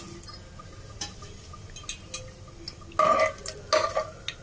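A steel ladle knocks against the side of an aluminium pressure cooker pot, a sharp ringing clink a little past three seconds in and a lighter one about a second later, with faint small ticks around them.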